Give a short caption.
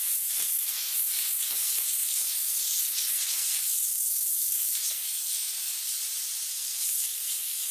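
Iris Ohyama canister steam cleaner jetting steam from its handheld nozzle in a loud, steady hiss.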